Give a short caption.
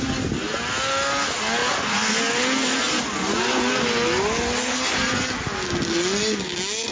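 Several vintage two-stroke snowmobile engines racing, overlapping as they rev up and down with the throttle.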